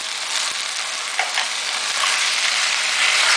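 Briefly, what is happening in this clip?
Pan of browned ground bison sausage and onions sizzling as canned diced tomatoes are poured in and stirred with a wooden spoon.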